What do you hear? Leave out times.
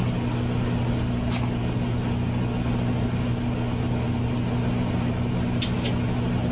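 Microwave oven running with its steady electrical hum, with a cellphone inside. Sharp cracks and pops come scattered throughout.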